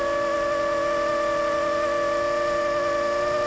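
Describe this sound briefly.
Quadcopter drone's electric motors and propellers whining at a steady pitch, with a rush of air from the propeller wash.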